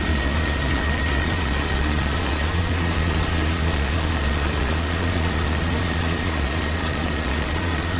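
Steady low rumble of aircraft noise with a faint constant high whine, even throughout with no swell of a jet passing.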